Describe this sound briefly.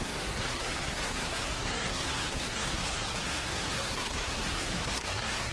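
Long strings of firecrackers going off nonstop, the bangs so rapid and close together that they blur into one loud, steady crackle.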